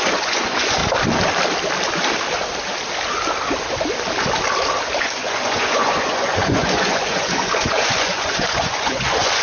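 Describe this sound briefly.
Sea water washing against a rocky shore with wind buffeting the microphone, as a steady rushing noise.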